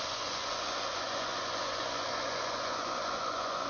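Oxy-propane cutting torch flame burning with a steady hiss while its oxygen is turned down a little toward a neutral flame.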